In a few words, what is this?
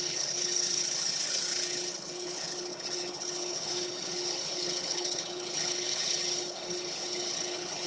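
wood lathe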